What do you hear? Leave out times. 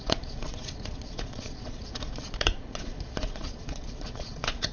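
Stack of 2020 Score football trading cards being flipped through by hand, card by card: faint, irregular clicks and brief slides of card stock against card stock.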